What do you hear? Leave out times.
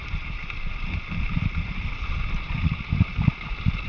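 Wind rumbling on the microphone and mountain-bike tyres rolling over a rocky dirt road, with the crackle of gravel under the wheels.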